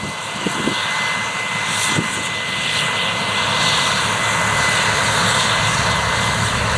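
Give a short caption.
Case IH 9120 combine harvester running under load as it cuts and threshes wheat: a steady, dense machine sound of diesel engine, threshing rotor and header, with a thin high whine held throughout.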